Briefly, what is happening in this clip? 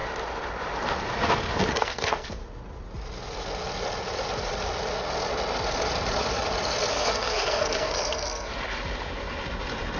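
A VW Caddy van driving on a test track, with steady road and vehicle noise that changes at several cuts.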